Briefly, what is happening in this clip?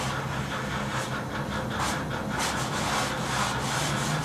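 Paintbrush scrubbing and scratching on canvas in quick repeated strokes, over a steady low hum.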